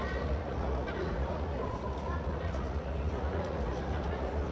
Radio Rijeka, Rijeka, balcony
City sounds @ summer time. recorded from balcony of Radio Rijeka (5m above street level).
8 July, 22:40